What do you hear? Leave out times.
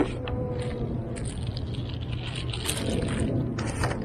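Zipper on a fabric-covered hard carrying case being drawn shut in a few short rasping pulls.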